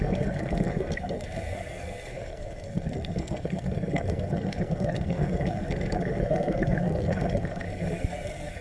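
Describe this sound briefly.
A scuba diver breathing through a regulator underwater.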